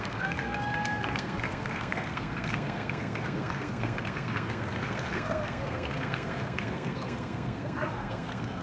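Steady arena crowd noise from a dog show broadcast, a hum of many voices with scattered faint clicks, heard through a TV speaker.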